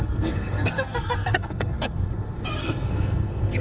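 Steady low rumble of a bus driving, heard from inside the cabin, with voices talking over it.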